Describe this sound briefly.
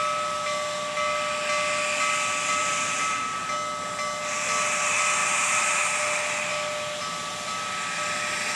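Union Pacific 844, a 4-8-4 steam locomotive, getting under way with its cylinder cocks open.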